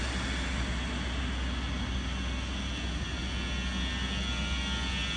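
Steady low hum with an even rushing noise from a 12,000 hp Indian Railways electric locomotive (no. 60001) standing close by. The sound holds level throughout with no strokes or changes.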